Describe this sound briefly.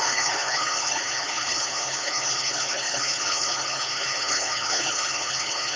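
Steady hiss with a low hum underneath, with no distinct events: background noise of the recording between stretches of narration.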